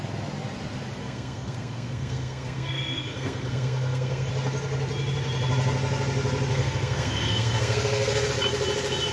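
A steady low engine hum that shifts to a lower pitch a few times.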